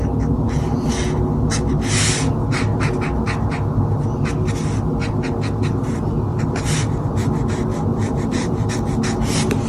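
Black alcohol marker nib scratching across paper in many short, irregular strokes, faint over a steady low hum.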